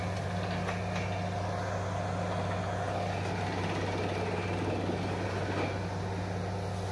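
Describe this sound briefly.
Truck-mounted borewell drilling rig running steadily, its diesel engine giving a constant low drone.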